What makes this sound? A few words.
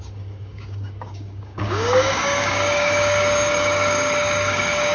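vacuum cleaner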